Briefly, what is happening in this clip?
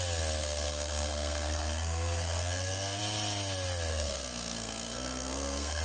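Chainsaw running and cutting into a felled tree trunk.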